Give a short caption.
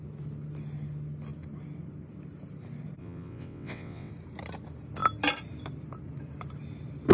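Metal shaft sections of a weed trimmer being handled and fitted together: scattered clinks and knocks.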